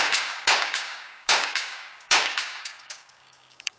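Four gunshots fired in quick succession, spaced well under a second apart, each trailing off in a long echo under the range's metal roof. Fainter shots or echo pops follow near the end.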